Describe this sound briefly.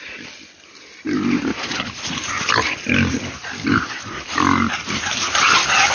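Several young pigs grunting repeatedly, in short low grunts, as they root in the grass.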